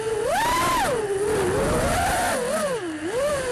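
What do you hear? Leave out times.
FPV quadcopter's brushless motors and propellers whining in flight, recorded on the onboard camera.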